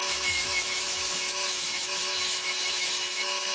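WEN 3420 benchtop wood lathe running with a steady motor whine while a gouge cuts a spinning oak spindle, making a continuous scraping cut.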